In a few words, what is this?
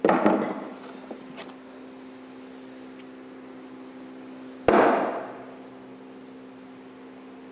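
brake lathe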